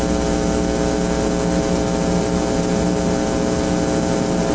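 Steady electrical hum with a faint hiss: background noise of the recording, with no other sound.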